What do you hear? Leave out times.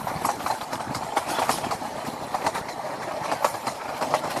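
A passenger train coach running, heard from its open doorway: a steady rumble and rattle with wheels clicking over rail joints and points, and wind noise.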